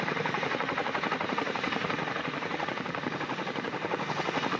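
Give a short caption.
CH-47 Chinook tandem-rotor helicopter hovering low.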